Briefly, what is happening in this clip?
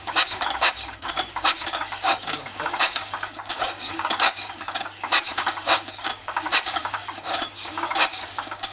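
Fast, irregular metallic clicking from a cultivator's single-cylinder diesel engine being turned over without running while its fuel injector is tested for spray, the injection pump pushing fuel through.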